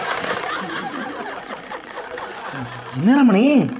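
Sewing machines running with a fast steady clatter and faint background voices, fading away over the first second or so. About three seconds in, a loud voice calls out.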